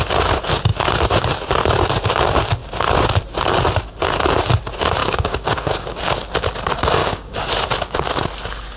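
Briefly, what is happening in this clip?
Soft fluffy objects brushed and rubbed against the ears of a binaural microphone.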